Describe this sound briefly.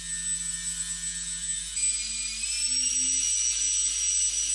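Electric ducted fan motors at the rotor-blade tips of a balsa tip-jet helicopter, whining steadily as they drive the rotor in a spin-up test.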